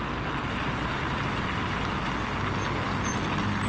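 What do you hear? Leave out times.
City street traffic noise: a steady wash of passing vehicles with a low engine hum.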